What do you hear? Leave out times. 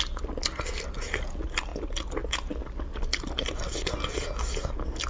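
A person chewing and biting food with the mouth closed, with many sharp crunchy clicks coming irregularly throughout.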